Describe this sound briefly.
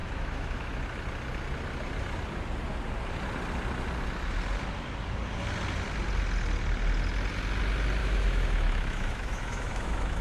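Road traffic.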